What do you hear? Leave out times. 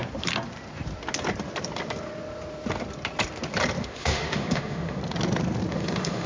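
Scattered clicks and knocks of a hard-shell wheeled suitcase being pulled through a glass door.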